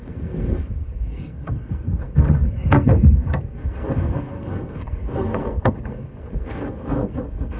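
Close handling and movement noise: rustling and rubbing with scattered knocks and clicks, and a louder dull bump about three seconds in.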